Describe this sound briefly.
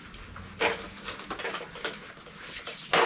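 Irregular clacks, knocks and rustling as airsoft replica guns and a plate carrier are handled, with hands rubbing together; one sharp knock late on is the loudest.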